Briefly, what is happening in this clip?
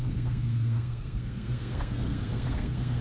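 Bass boat outboard motor running at speed.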